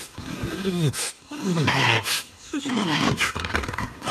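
A French bulldog grumbling at the bedside in three drawn-out, growly moans, each falling in pitch, asking to be let up onto the bed.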